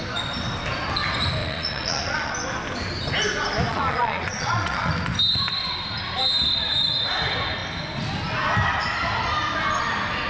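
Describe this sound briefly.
A basketball bouncing on a hardwood gym floor during play, with indistinct voices of players and spectators carrying in the large hall.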